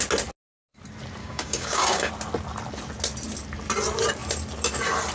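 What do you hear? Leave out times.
Flat metal spatula scraping and stirring chicken pieces in a kadhai, with irregular sharp scrapes against the pan over the steady sizzle of the frying curry.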